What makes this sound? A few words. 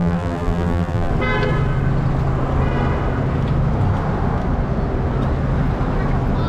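traffic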